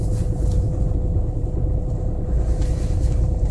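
Steady low rumble of a car's engine and tyres heard from inside the cabin while driving slowly, with a thin steady hum under it and a few faint clicks.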